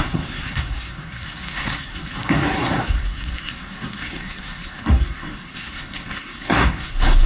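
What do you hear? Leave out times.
Dry toasted spices (coriander seeds, star anise, cinnamon sticks) rattling and scraping against a stainless steel pan as they are scooped into a plastic spice bag, with crinkling of the bag and scattered sharp clicks.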